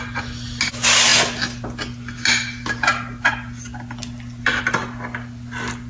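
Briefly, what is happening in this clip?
Chrome grill centre trim being slid and set against a 1940 Ford grill section, making scattered light metal clicks and scrapes.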